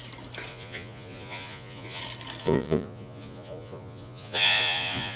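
Eating sounds at a table set with paper plates of wings and sliders, over a steady low hum. A little before halfway come two short loud sounds in quick succession, and near the end a brief rustle.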